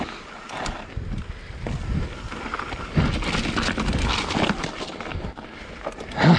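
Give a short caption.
Mountain bike riding fast over a rough dirt singletrack.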